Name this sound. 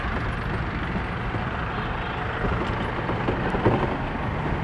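vehicle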